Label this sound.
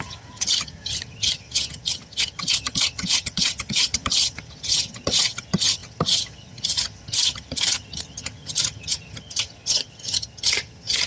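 fish scaler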